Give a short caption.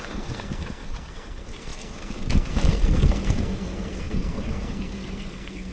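Mountain bike rolling over rough singletrack: tyres and frame rattling and knocking over bumps, with wind rumbling on the microphone.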